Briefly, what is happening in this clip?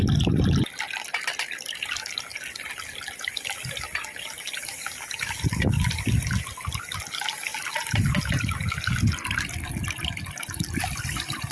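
Egg mixture sizzling in a hot frying pan over a wood fire: a steady high hiss. Low rumbles and thumps come and go over it.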